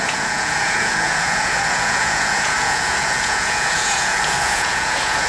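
A steady mechanical hum and hiss with a low rumble underneath and a few faint ticks.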